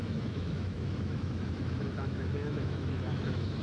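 Steady low hum with a few faint, brief murmurs.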